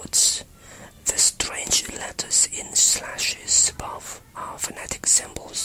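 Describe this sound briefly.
Whispered speech: a voice whispering English words without voicing, full of hissy consonant sounds.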